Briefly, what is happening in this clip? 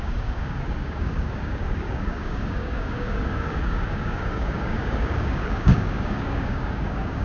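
City street traffic: a steady rumble of passing cars and buses.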